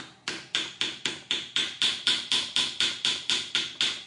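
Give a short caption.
A hammer tapping a small flat screwdriver to drive out a stuck Woodruff key.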